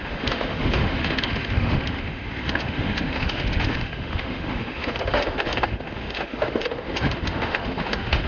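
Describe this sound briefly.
Giant Trance full-suspension mountain bike descending a rough dirt forest trail at speed, heard from a camera mounted on the rider or bike: the tyres roll over dirt and roots, and the bike rattles and knocks constantly over a steady rushing noise.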